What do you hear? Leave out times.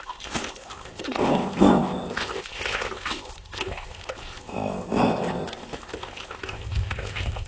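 Water trickling and pouring.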